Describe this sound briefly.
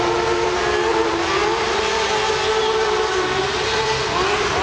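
Motorcycle engines held at high revs, a steady high engine note that rises and dips slightly; in the first moments one bike is doing a smoking rear-wheel burnout.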